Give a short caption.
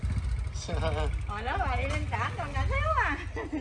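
A motor scooter's engine idling steadily, with people's voices talking over it.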